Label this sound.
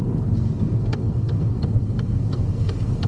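car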